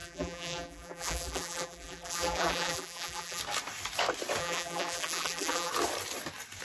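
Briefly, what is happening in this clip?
Paper scraps being handled and sorted: soft rustling with scattered light taps and clicks.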